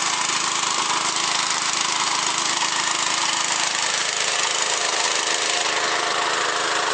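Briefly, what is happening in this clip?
Small engine of a Honda motor pump running steadily as it drives the sprayer, with the Agria 1900 two-wheel tractor's engine alongside.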